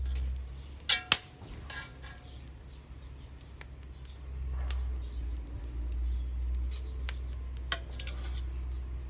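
Metal slotted spoon clinking against a metal pan and a ceramic plate as cooked rice is scooped and served, with two sharp clinks about a second in and scattered lighter taps after. A steady low rumble runs underneath, dropping away for a few seconds after the first clinks.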